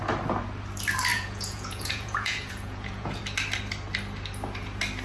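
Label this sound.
toy cars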